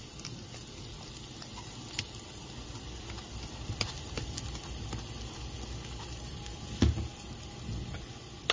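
Mustard seeds, cumin and split urad dal frying in hot ghee in a pan, a soft steady sizzle with occasional sharp pops: the tempering for curd rice. A dull thump about six and a half seconds in.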